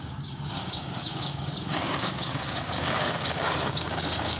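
Water splashing from hand-watering onto an asparagus bed, starting about two seconds in and getting louder, over a rapid series of short, high chirps, about four a second.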